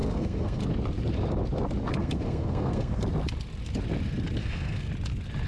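Wind rushing over the microphone of a mountain bike rider moving along a rough dirt trail, with frequent sharp clicks and rattles from the bike jolting over the ground. It eases slightly a little past halfway.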